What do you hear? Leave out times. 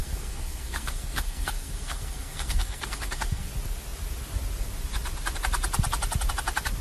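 Felting needle stabbing wool fibres into a foam mat: runs of fast, light ticks with short pauses between them.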